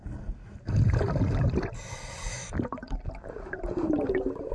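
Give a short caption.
A scuba diver breathing through a regulator underwater.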